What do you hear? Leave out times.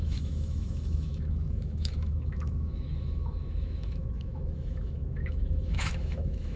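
Steady low rumble with a faint steady hum on a small boat on the water, with water sloshing and scattered clicks of fishing tackle being handled.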